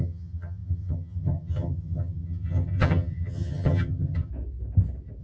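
18-gauge six-conductor thermostat wire being fed off its spool and pushed down through a hole drilled in a wooden top plate. It makes a run of small scrapes and taps over a steady low hum, with a sharper knock about four and a half seconds in.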